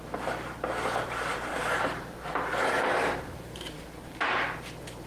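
Hands rubbing and pressing pie crust dough against the sides of a small bowl make soft scraping and rustling noises. A stronger scrape comes about three seconds in, and a short, loud scrape follows a little after four seconds as a glass bowl is moved on the tiled counter.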